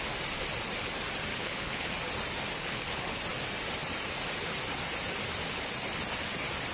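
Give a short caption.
Small rocky mountain stream cascading over boulders: a steady, even rush of falling water with a strong hiss.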